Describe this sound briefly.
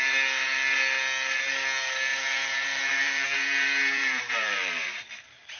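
Corded angle grinder grinding rust and flaking paint off a steel post.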